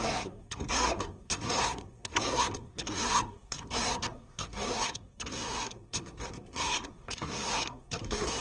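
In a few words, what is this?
chainsaw file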